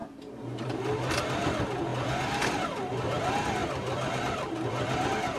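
Electric sewing machine stitching through the layers of a scrap quilt, starting up just after the beginning; its motor hum rises and falls in pitch in slow waves as the speed changes.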